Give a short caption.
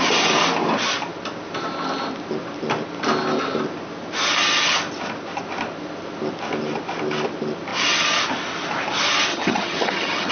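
Home-built direct-to-garment printer built on an inkjet printer mechanism, doing its first print.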